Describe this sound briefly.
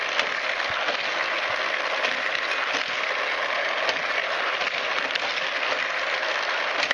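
Battery-powered toy race-track booster units running steadily, their spinning wheels making a constant whirring hum. Small die-cast cars click and rattle around the plastic figure-8 track.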